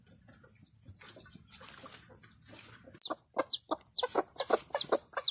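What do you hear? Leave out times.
Hens clucking faintly as they forage.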